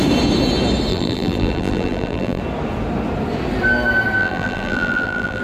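Underground train running through the station: a steady low rumble, with high thin wheel squeal fading over the first second. A single steady high whine comes in about four seconds in.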